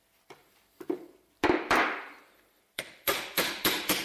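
Hammer blows on a steel angle-grinder gear-head housing held in a vise, driving out the spindle shaft. A couple of light taps come first, then two hard blows about one and a half seconds in, then a quick run of blows, about three a second, from about three seconds in, each ringing briefly.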